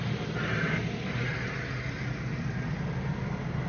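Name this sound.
car engine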